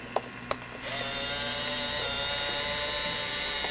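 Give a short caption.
Zenith VHS-C camcorder's tape mechanism: a few light clicks.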